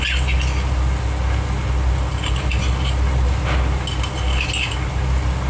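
A few light clicks and scrapes of a metal spoon and wooden spatula against a metal kadhai as garlic paste is added to frying onions, over a steady low hum.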